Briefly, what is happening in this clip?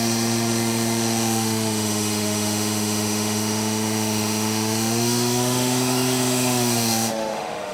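Handheld electric power cutter grinding through a prestressed spun-concrete pile, its motor pitch sagging as the blade bites under load.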